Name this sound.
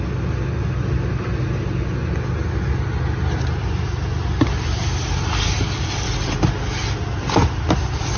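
tissue paper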